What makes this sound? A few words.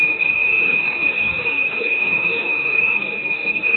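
electric ducted fan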